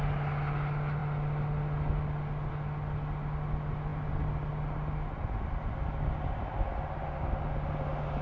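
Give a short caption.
Mercedes-Benz CLS55 AMG's supercharged 5.4-litre V8 exhaust, recorded at the rear tips while driving on the highway.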